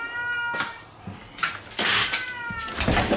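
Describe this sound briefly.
A domestic cat meowing.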